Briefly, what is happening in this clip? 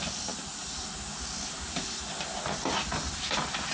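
Light taps and scrapes of a wooden stir stick and plastic mixing cups as two-part flotation foam is poured together and stirred, over a steady hiss.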